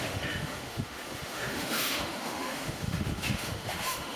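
Rust being scraped off metal fence posts: rough, repeated rasping strokes of a scraper on the metal, with a thin metallic squeal in places.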